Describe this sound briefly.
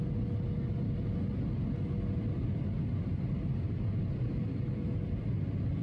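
Steady low rumble of a jet airliner in flight heard from inside the passenger cabin, engine and airflow noise with a faint steady hum running through it.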